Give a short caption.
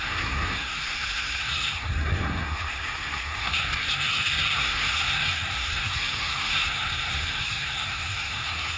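Wind rushing over the camera's microphone during a descent under an open parachute, a steady rush with gusty low rumbles.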